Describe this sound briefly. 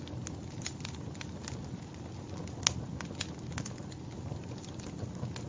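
Wood fire crackling in a fireplace: a steady low rush of flame with irregular sharp pops and snaps scattered throughout.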